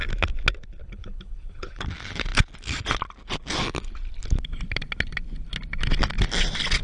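Sea water splashing and sloshing around a scuba diver at the surface, then bubbling as the camera goes under water with him, in irregular bursts over a low rumble.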